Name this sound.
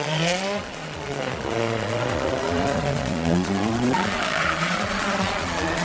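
drift car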